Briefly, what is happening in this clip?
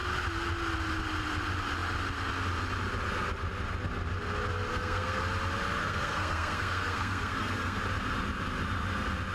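Steady rushing wind noise on an onboard GoPro's microphone at track speed on a sportbike, with the motorcycle engine's note faintly underneath, rising and falling in pitch as the rider accelerates and shifts.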